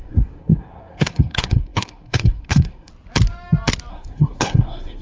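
Airsoft pistol firing about a dozen quick single shots in an uneven string, each a sharp crack, with softer dull thumps in between.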